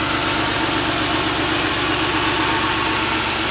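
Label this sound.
car exhaust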